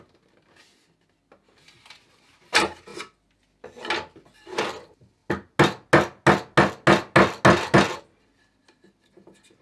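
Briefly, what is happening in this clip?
Light knocks and scraping of a metal frame being handled and set onto a wooden frame on a workbench.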